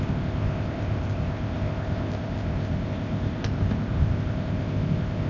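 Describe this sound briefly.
Steady low rumble of a lit gas range burner and kitchen ventilation running, with a faint steady whine through it. Light scattered clicks of a silicone spatula scraping a stainless steel bowl as melting chocolate is stirred over a double boiler.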